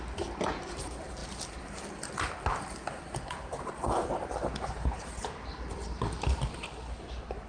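Cardboard packaging being handled and pulled open: scattered sharp knocks and clicks, with a crackling rustle about halfway through.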